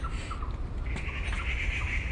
Birdsong, Sony PCM D50 + Soundman OKM II
Taipei City, Taiwan, 13 September